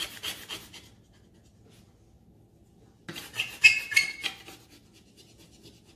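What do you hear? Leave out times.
A rub-on transfer being burnished onto an MDF picture frame with a hand tool.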